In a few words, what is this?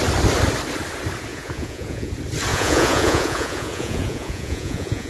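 waves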